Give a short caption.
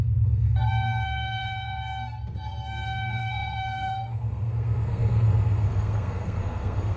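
Pakistan Railways HGMU-30 diesel-electric locomotive at the head of an express passing through a station at speed: its engine drones as it approaches, it sounds two long horn blasts.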